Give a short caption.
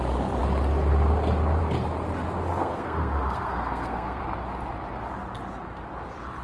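A car passing along a cobblestone street.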